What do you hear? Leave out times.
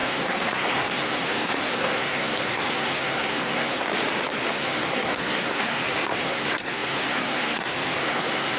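Steady rain falling, with scattered short sharp clicks and taps.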